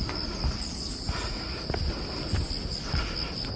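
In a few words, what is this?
footsteps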